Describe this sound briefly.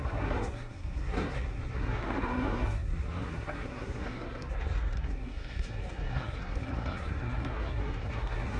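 Wind rushing over a chin-mounted action camera at riding speed, a steady low rumble, mixed with knobby mountain-bike tyres rolling over a dry dirt trail and the bike clattering over bumps now and then.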